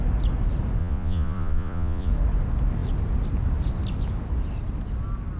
tokyo, kiyosumishirakawa garden, closing bell
the evening big ben like closing bell - echoing across the lake
international city scapes - social ambiences and topographic field recordings
July 2010